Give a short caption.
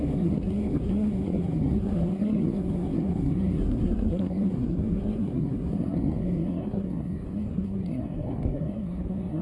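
Inside the cabin of a BMW F31 320d on track: its four-cylinder diesel runs under hard acceleration along with heavy road and wind noise.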